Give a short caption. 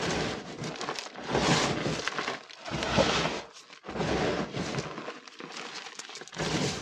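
Pink reformed gym chalk crushed and crumbled between bare hands: continuous dry crunching and crumbling of packed powder in quick clusters with brief pauses.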